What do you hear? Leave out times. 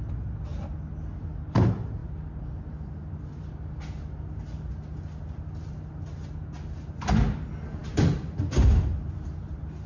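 Parts and tools being handled during wheel-hub bearing work.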